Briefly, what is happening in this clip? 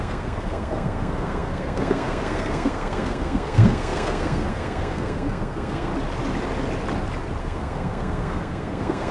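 Sea and wind noise at night on open water.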